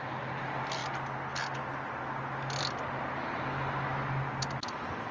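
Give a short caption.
Hand ratchet clicking in short runs as a socket on an extension turns a spark plug thread-repair insert into the cylinder head.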